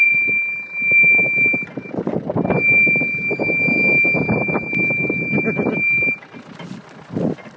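A slowly rolling 4x4 with a steady high-pitched squeal of one unchanging pitch, broken by a short gap about one and a half seconds in and stopping about six seconds in. Gravel crunches under its tyres and under footsteps alongside.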